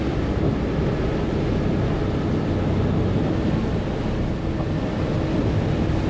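Harbour ferry under way: its engine running steadily, with wind on the microphone and water rushing past the hull. A faint steady hum joins about halfway through.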